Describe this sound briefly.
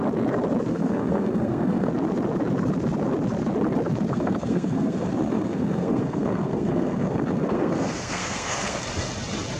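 Wind buffeting the camera microphone by the sea.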